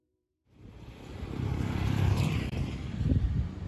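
Road noise from a vehicle passing on the bridge, starting after a short silence about two-thirds of a second in, swelling over a second or two and then easing. Wind buffets the microphone with low rumbling gusts.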